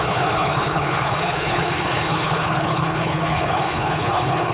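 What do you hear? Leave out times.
Claas Jaguar 970 forage harvester chopping sorghum under load, its V8 engine and chopping gear making a steady drone with high, steady whining tones, together with the tractor hauling the silage trailer alongside.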